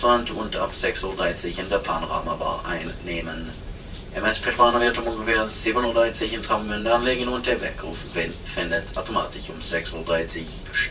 recorded on night ferry trelleborg - travemuende, august 10 to 11, 2008.